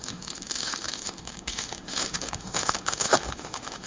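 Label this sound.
card wrapper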